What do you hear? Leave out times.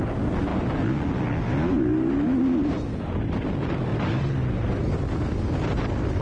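Motocross bike engine heard from the rider's own onboard camera, revving up and down under hard throttle round a dirt track, with wind noise on the microphone.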